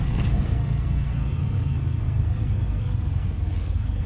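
Auto-rickshaw engine running steadily while riding in traffic, heard from inside the open cabin with a low rumble and road noise.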